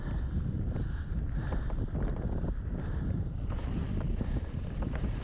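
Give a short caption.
Wind noise on the microphone of a mountain bike's camera while riding fast down a dirt trail, mixed with steady tyre rumble and the bike rattling over bumps.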